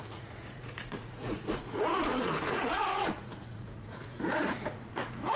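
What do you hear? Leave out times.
Soft-sided fabric suitcase being handled, its fabric and fittings rustling and scraping in several short bursts.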